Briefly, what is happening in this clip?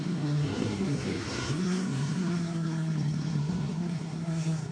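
Small mini motorcycle engine running as it is ridden up and past close by.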